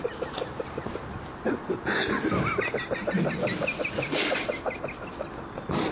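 A man laughing hard in a long fit of short repeated pulses, broken by three loud sharp bursts of laughter.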